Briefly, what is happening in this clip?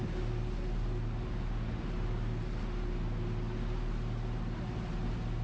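Rigid inflatable boat under way at speed: its engine gives a steady drone over the rush of water and spray along the hull.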